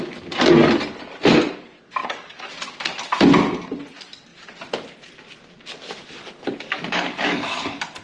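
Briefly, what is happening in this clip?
Water sloshing and gurgling in a plugged kitchen sink, in irregular surges with scattered knocks and clatter.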